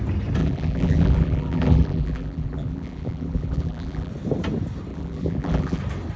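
Small children's roller coaster train rolling past on its steel track: a steady low rumble of the wheels, with a few sharp clacks in the second half.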